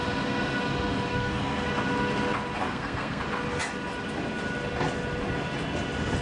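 Two VR Sr2 electric locomotives rolling slowly past at the head of a heavy iron ore freight train: a steady rumble with wheels clicking over the rails now and then, and a steady electric whine that fades about four and a half seconds in.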